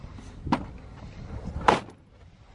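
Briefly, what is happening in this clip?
Plastic tiered tool organizer being handled as its top tray is shifted back to open the lower bins.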